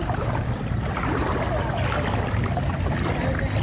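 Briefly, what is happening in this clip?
Floodwater sloshing and splashing around someone wading through a flooded street, over a steady low rumble.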